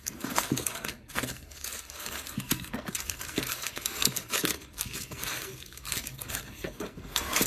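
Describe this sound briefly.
Small plastic zip-lock bags crinkling as they are handled.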